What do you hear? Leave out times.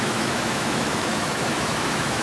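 Steady rushing of water from a garden stream flowing over rocks beneath a footbridge: an even, unchanging hiss with no distinct events.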